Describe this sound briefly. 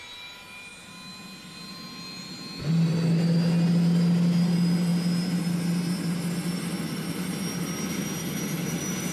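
DJI Phantom 4 Pro quadcopter's electric motors and propellers: a whine rising in pitch as they spin up.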